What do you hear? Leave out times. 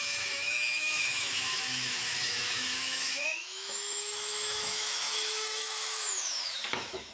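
Dremel rotary tool running with a high-pitched whine as it cuts off a small tab.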